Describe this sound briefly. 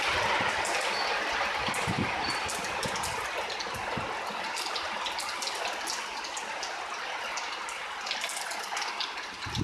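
Heavy wind-driven rain of a severe thunderstorm: a steady hiss with scattered close drips and splatters.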